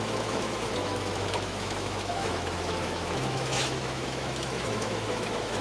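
Steady rain falling on foliage and stone paving: an even hiss.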